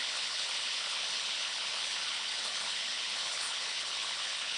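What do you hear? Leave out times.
HO scale model freight train rolling along the track.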